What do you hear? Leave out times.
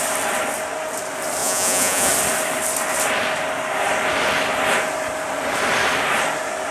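Dyson vacuum cleaner running with a steady whine while its hose nozzle sucks up a pile of dry pasta and debris from a shag rug; the rush of air surges loudly in bursts.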